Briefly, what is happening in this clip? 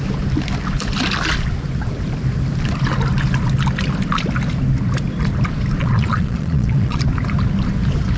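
Steady wind rumble on the microphone over moving water along a rocky shore, with a few small splashes and clicks as a largemouth bass is let go by hand in the shallows.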